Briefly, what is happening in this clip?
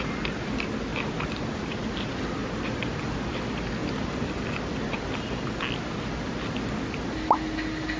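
Kitchen food-preparation sounds: a run of knocks and thumps from handling kimchi on the counter, over a steady hum.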